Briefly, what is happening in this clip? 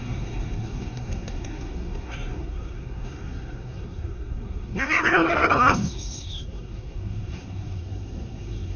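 Stray cats meowing.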